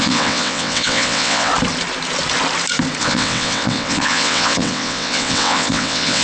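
A hand squishing and mixing marinated chicken pieces in a large aluminium pot: irregular wet squelches with short knocks, a few a second, as the hand and meat hit the pot.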